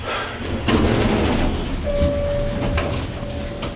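Otis hydraulic passenger elevator's car doors sliding open on arrival. About halfway through, a steady single tone starts and holds for nearly two seconds.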